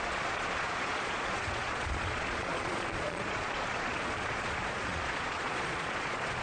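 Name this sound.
audience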